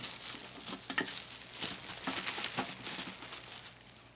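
Plastic bag crinkling and rustling as a humidifier part is unwrapped and pulled out, in an irregular run of crackles that dies down near the end.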